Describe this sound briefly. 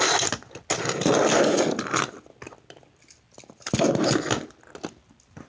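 Die-cast toy cars being set down and slid along a hard surface: clicks and rolling scrapes in three short bursts.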